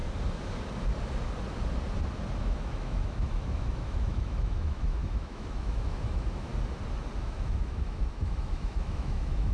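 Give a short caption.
Ocean surf breaking and washing up the beach in a continuous hiss, with wind buffeting the microphone in a flickering low rumble.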